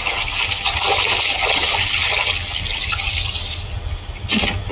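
Hands swishing and squeezing pieces of dried stingray in a pot of rice-washing water, with continuous sloshing and small splashes. The soak and wash draw the salt out of the dried fish.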